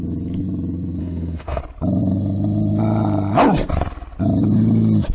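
Dog growling in long, low rumbles broken by short pauses, with one sudden, louder snarl about three and a half seconds in.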